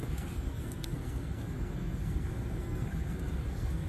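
Passenger jet cabin noise from a window seat: a steady low rumble of the engines and the aircraft rolling on the ground. A single sharp click about a second in.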